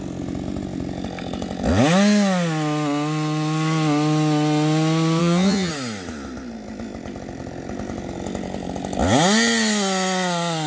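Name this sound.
chainsaw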